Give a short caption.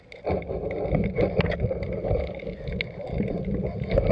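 Water sloshing and gurgling around a diver, heard through the water, with many scattered sharp clicks and crackles.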